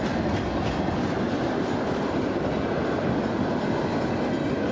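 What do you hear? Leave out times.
Freight train's covered hopper and tank cars rolling past close by: a steady, loud rumble with repeated wheel clicks.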